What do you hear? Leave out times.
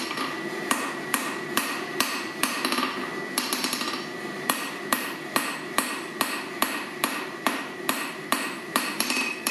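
Hand hammer striking red-hot steel on an anvil, drawing out the taper of a forged punch.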